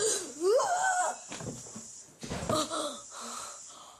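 A boy's voice making wordless, wheezy squeals: two rising-and-falling cries in the first second or so, then a few breathy gasps that trail off.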